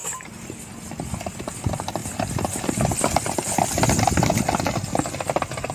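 Horses galloping on dry, hard dirt: rapid, rhythmic drumming of hoofbeats that builds to its loudest around the middle and then eases off.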